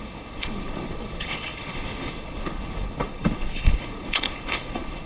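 Hands working a baitcasting rod, reel and fishing line: a few sharp clicks, the loudest a little past four seconds in, with smaller ticks and brief soft rustling.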